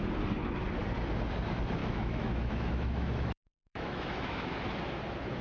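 Steady city street noise, a wash of traffic with wind rumbling on the microphone. It drops out completely for a moment about three and a half seconds in, then carries on as before.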